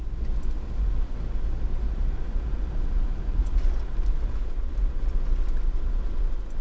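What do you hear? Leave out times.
Camper van driving on a rain-wet road: a steady low rumble of road and engine noise, dipping briefly a few times.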